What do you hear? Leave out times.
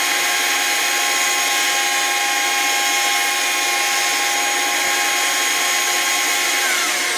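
Shopsmith headstock motor driving the jointer's cutterhead, a steady whine with several steady tones.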